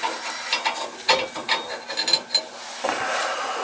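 Light metallic clicks and scraping of a tool threading a new seat into a tub/shower faucet's valve body, with a brief metallic ring a little past halfway and a short scraping rub near the end.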